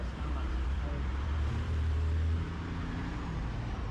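A motor vehicle passing on the road: a deep engine rumble with road noise that eases about two and a half seconds in.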